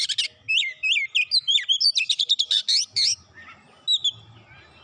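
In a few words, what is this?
magpie-robin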